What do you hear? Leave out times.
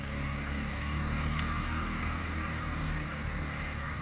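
Quad bike (ATV) engine running while it is ridden.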